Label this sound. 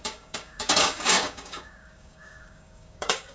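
cooking pot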